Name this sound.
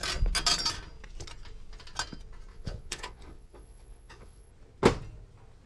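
wrench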